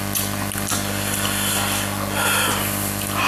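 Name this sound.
electrical hum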